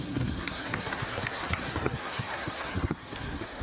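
Audience applauding, a dense patter of many claps that slowly dies down.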